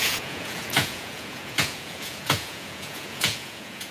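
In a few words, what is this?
chopping blade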